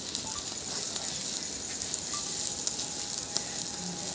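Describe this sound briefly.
Skewered chicken sizzling over an open wood-and-charcoal fire in a trough grill, the fire crackling with scattered sharp pops.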